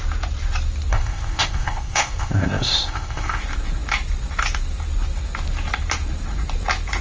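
Handling noise of a plastic toy quadcopter being turned over to take out its battery: scattered light plastic clicks and taps over a steady low hum.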